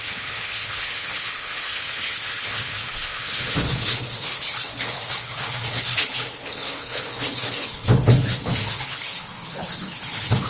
Soundscapes > Indoors
You can hear someone running a bath, that is, filling a bathtub with water. Microphones were placed in the hallway outside the bathroom to capture more ambient sound, and only one microphone was placed directly in the bathroom. This is the Single Track from the Mic that was directly in the Bathroom. However there are the other single tracks and a Mixed-Version although available.
drip, room, Bath, bathroom, liquid, water, roomtone